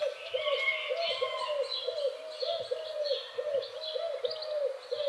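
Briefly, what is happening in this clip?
Morning birdsong.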